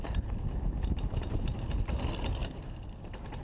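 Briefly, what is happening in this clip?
Downhill mountain bike ridden fast on a dirt trail, picked up by a chest-mounted camera: tyres crunching over packed dirt and loose stones, and the bike rattling with many small clicks over a steady low rumble.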